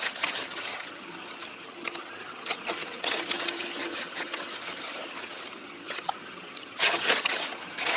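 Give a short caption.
Hands scooping potting soil out of a plastic sack and dropping it into a plastic basin: irregular rustling and crinkling of the sack with the gritty patter of soil, in uneven bursts with short pauses between scoops.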